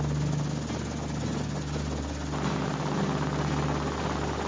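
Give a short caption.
Enstrom helicopter in flight: the steady drone of its engine and the throb of its rotor.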